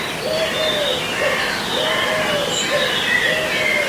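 Birds singing: a dove cooing in a steady repeated series, about one low coo a second, with other songbirds chirping and whistling higher above it.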